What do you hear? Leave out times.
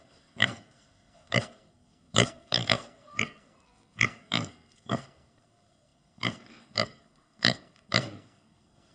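A pig grunting over and over.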